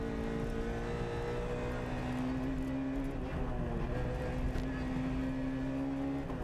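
Peugeot 106 A5 rally car's four-cylinder petrol engine heard from inside the cabin, pulling hard at speed. Its pitch creeps up and dips briefly about three and a half and six and a half seconds in.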